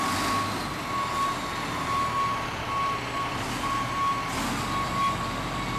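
A heavy-equipment engine runs with a steady low rumble while a backup alarm beeps in an even rhythm, a little faster than once a second.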